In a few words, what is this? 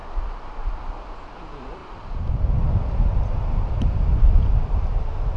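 mug clink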